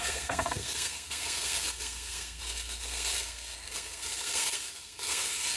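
Plastic bag rustling and crinkling as it is pulled out and handled, over a low steady hum.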